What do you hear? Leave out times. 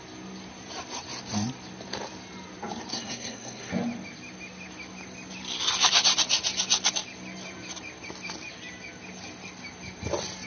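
Crickets chirping steadily in the background.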